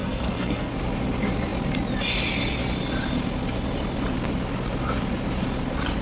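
A person eating rice by hand and chewing, heard as faint scattered clicks and smacks over a steady low rumble. A brief hissing rustle comes about one and a half seconds in.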